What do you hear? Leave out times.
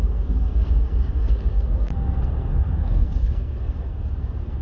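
Car cabin noise while driving at road speed.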